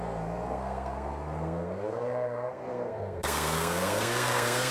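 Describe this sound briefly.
Off-road 4x4 engine working under load.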